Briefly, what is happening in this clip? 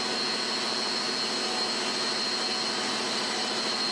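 2006 Scandinvent CNCut CNC stone machine running, its spindle and tool working a clamped granite slab: steady loud machine noise with a high whine.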